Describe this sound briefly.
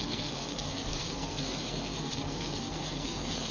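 Chopped onions sizzling as they fry in hot oil with cumin and whole spices in a stainless steel kadai. The sizzle is steady.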